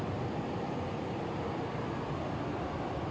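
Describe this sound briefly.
Steady, loud drone of jet engines and rushing air inside the cabin of a Boeing 737-800, unchanging throughout.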